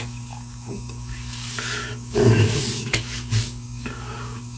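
A man's breathy exhales and grunts as menthol aftershave stings his freshly shaved face. There is a sharp pat of hands on skin just after the start, and the loudest breathing comes a little past halfway.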